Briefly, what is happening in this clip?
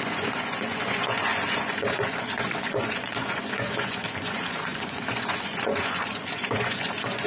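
A spatula stirring a thick coconut-and-cream prawn curry in a non-stick pan: irregular scrapes and taps against the pan over a faint simmer.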